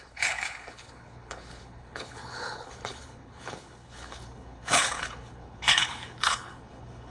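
Handling noises from a tray of first-aid instruments being set down and sorted: a run of short clicks and rustles, with three sharper clinks about four and a half to six and a half seconds in, over a low steady hum.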